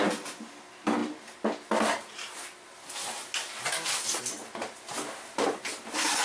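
Hard plastic knocks and clatter from a Stihl backpack blower's engine and fan housing being shifted against its frame while its four mounting springs are lined up in their holes. A few sharp knocks come in the first two seconds, then softer scraping and rubbing.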